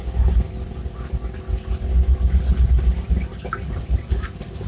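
Wind buffeting the microphone in uneven gusts, with a few faint ticks and rustles.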